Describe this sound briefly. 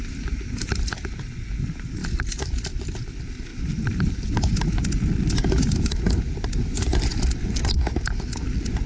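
Mountain bike riding fast over rocky dirt singletrack: wind rumbles steadily on the camera's microphone, and the tyres on gravel and the bike's chain and parts rattle in frequent sharp clicks.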